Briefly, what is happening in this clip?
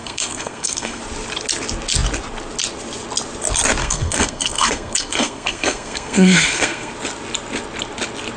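Close-miked eating sounds: irregular crisp crunches and chewing of cheese-powdered Korean fried chicken (BHC Bburinkle) and cheese balls.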